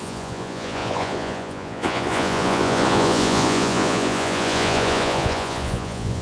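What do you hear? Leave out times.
Surf breaking and washing up the sand, with wind on the microphone.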